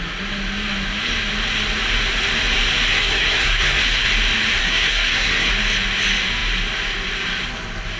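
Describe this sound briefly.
Snowmobile engine running under throttle with loud rushing noise. The pitch climbs briefly.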